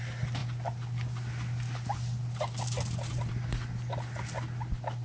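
Guinea pigs giving a run of short, soft squeaks, several a second from about a second in, over a steady low hum.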